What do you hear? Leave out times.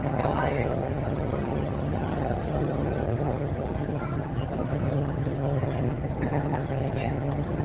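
Busy city-street ambience: passers-by talking nearby over a steady low rumble of road traffic.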